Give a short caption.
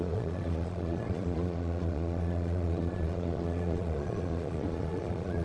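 Steady tyre and engine noise inside a car's cabin while driving on an open road.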